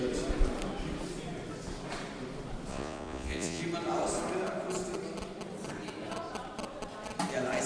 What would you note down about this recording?
Mayor of Nürnberg, Dr. Ulrich Maly @ AEG